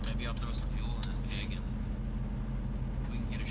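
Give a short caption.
Mack semi truck's diesel engine running steadily while driving, a constant low drone heard inside the cab.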